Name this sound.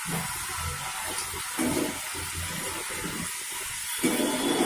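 frying oil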